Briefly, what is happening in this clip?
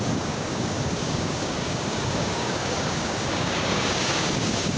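Rough surf breaking and washing up a beach, a steady rushing roar, with wind buffeting the microphone.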